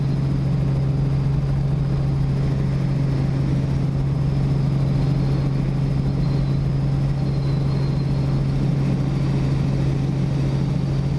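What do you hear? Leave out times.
Robinson R44 helicopter heard from inside the cockpit during takeoff and climb-out: the steady, loud drone of its piston engine and rotors, with a strong low hum.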